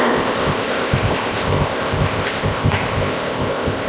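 Steady background room noise, a faint even hiss over a low rumble, with the tail of a spoken word right at the start and one faint tick about three seconds in.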